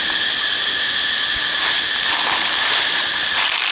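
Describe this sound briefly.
Steady, high-pitched drone of insects, two even tones held throughout.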